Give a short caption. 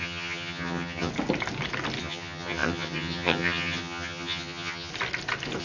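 Sweet potato chunks deep-frying in hot oil, a dense crackling sizzle, while a metal spoon stirs and lifts the pieces.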